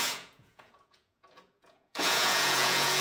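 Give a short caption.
Cordless reciprocating saw cutting through the ribs of a plastic bucket.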